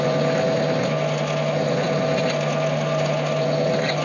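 Benchtop metal lathe (WM210V) running steadily with a whine while a twist drill in the tailstock chuck bores into the end of a steel bolt turning in the chuck. A few faint ticks sound over it.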